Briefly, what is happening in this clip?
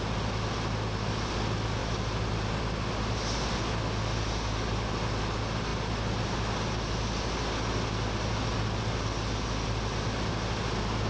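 Piston engine and propeller of a light single-engine airplane droning steadily in flight, heard inside the cockpit as a loud, even low hum under a rushing noise.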